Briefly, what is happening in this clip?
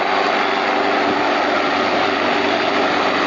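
Coastguard search-and-rescue helicopter hovering low over the sea, its rotor and engines making a loud, steady noise.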